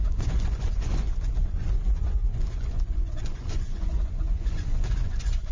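Steady engine and road rumble of a moving car, heard from inside the cabin, with a few light knocks.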